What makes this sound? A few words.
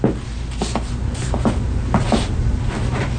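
handling noise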